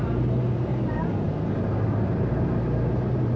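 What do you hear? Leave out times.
A Gillig BRT clean-diesel transit bus heard from inside the passenger cabin while it drives. The engine and drivetrain run steadily, their note rising and falling as the bus speeds up and slows.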